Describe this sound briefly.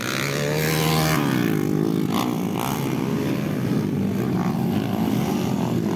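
Several underbone motorcycles racing on a dirt motocross track. Their engines rev hard together, with pitches rising and falling as they accelerate and back off.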